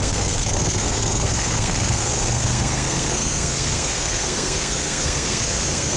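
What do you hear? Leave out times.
Nitromethane-burning, supercharged 500-cubic-inch Top Fuel Hemi engine running at a pit warm-up, heard from right beside the car and loud enough to saturate the recording.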